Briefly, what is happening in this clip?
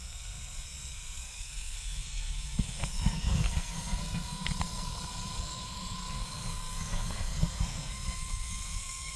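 Zip-line trolley pulleys whining along the steel cable, with wind rushing over the microphone.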